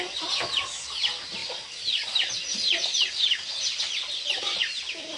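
Chicks peeping continuously: many short, high cheeps that each slide down in pitch, several a second, with some lower clucking from hens underneath.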